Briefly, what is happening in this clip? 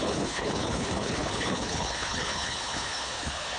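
JR West 283 series electric limited express train passing close by at speed, its wheels clattering over the rails.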